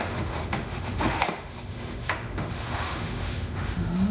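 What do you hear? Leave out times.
Knife blade slitting the packing tape along the seam of a cardboard shipping box: scraping and rubbing against the cardboard, with scattered sharp clicks.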